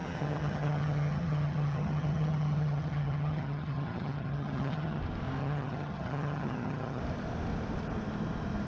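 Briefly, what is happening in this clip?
Snowmobile engine running steadily while underway, heard from the rider's seat.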